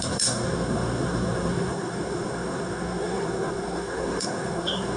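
A handheld lighter being struck to light a blunt: three sharp clicks within about half a second, then a steady low hum, with one more faint click later. The sound cuts out abruptly just before the end.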